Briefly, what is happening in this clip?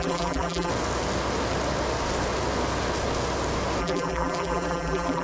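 Stone slinger truck throwing 3/4-inch crushed stone down the trail: a steady shower of gravel landing on the pile, over the machine running steadily.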